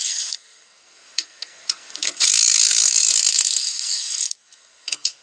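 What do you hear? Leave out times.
Milwaukee 18V cordless impact driver with an extension and socket, run in about three bursts of hammering to spin the lug nuts off a trailer wheel.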